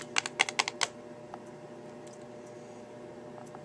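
A quick run of sharp plastic clicks in the first second as small plastic toy figures are handled against a plastic playset, then only a faint steady hum.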